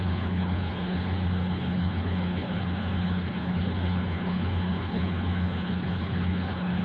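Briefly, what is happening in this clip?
A boat's engine running steadily, a low, even drone with a regular throb.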